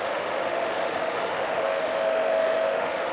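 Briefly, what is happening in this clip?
Steady mechanical whirring, like a running fan or blower, with a constant mid-pitched tone that holds unchanged throughout.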